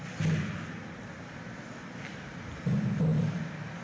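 Two low, dull bumps from a giant panda cub and its mother scrambling about on the floor and over a round flat disc, one about half a second in and a longer one about three seconds in, over a steady low hum.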